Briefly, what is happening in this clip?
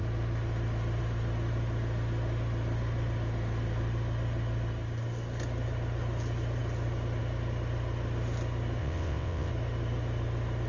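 Loud steady mechanical hum of a running motor or machine, unchanging throughout.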